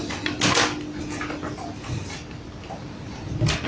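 Thin speaker wires being handled on a wooden desk: two sharp clicks about half a second in, light rustling, and another click near the end.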